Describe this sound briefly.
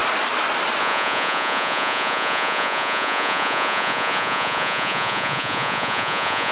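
Heavy thunderstorm rain pouring down steadily, an even hiss with no breaks.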